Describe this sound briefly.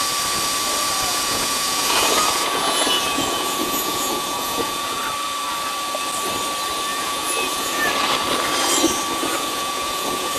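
Outdoor thunderstorm sound sped up twenty times.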